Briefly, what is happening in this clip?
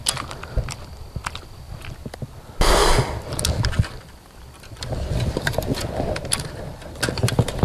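Baitcasting rod and reel being handled while a topwater frog lure is reeled in and cast: reel clicks and winding with scattered sharp clicks.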